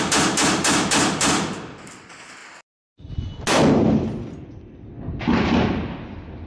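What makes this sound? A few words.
gunfire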